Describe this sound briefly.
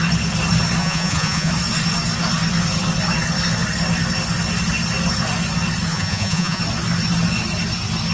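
A steady low hum, like an engine running.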